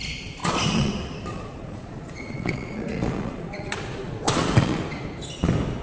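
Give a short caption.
Badminton rally: rackets striking the shuttlecock with sharp cracks at irregular spacing.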